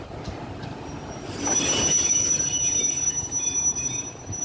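Railway maintenance train's wheels squealing with a steady high-pitched tone as the train creeps slowly along the track, over a low rumble.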